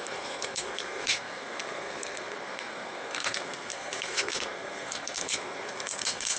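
Adhesive tape being peeled off the back of a laptop LCD panel as its video cable is worked free: scattered sharp crackles and ticks, coming thickest in the last couple of seconds.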